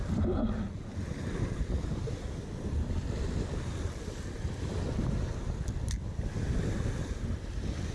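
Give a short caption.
Small waves washing in and out on a shingle beach, with wind buffeting the microphone.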